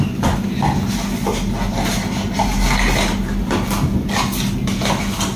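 A small cardboard LED-bulb box being handled and opened by hand: scattered clicks, taps and rustles of the packaging.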